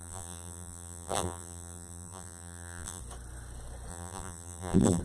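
Steady electrical hum under faint clicks and taps of craft pieces being handled, with a small knock about a second in and a sharp, louder knock near the end.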